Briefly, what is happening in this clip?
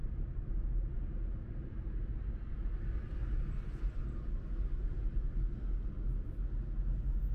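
Car driving in city traffic, heard from inside the cabin: a steady low rumble of engine and road noise.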